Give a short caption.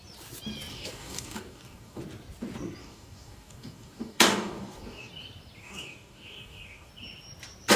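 A few sharp clicks and knocks.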